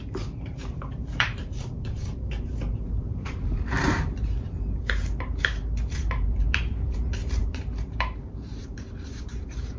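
A hand scraping tool drawn up the outside wall of a soft clay cup, giving faint, irregular scraping strokes as it smooths the rough coil-built surface. One longer, louder stroke comes about halfway through.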